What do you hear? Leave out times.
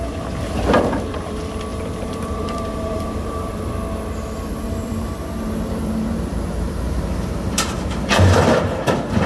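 John Deere 350G hydraulic excavator's diesel engine running steadily under load while its steel bucket scrapes, crunches and knocks through broken rock.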